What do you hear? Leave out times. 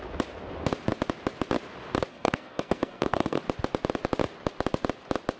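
Daytime fireworks.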